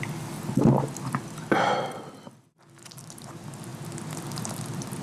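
A man gulping a drink from a glass mug, close to the microphone: one loud swallow about a second in, followed by a breathy sound. The sound then cuts out briefly and gives way to a faint steady hiss with light crackles.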